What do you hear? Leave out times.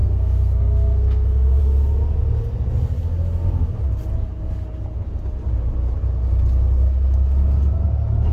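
Volvo B7TL double-decker bus's six-cylinder diesel engine and transmission heard from inside on the top deck.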